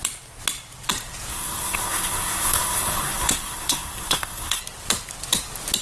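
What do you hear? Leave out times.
Small hatchet chopping and shaping a birch stick held against a log.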